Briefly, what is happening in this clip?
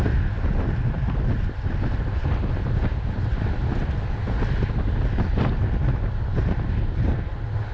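Wind buffeting the microphone of a bike-mounted camera at racing speed: a loud, steady low rumble with a few brief knocks.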